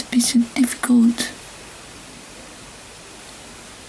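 A woman's voice: a few short muttered words and an "oh" in the first second and a half, then only a faint steady room hiss.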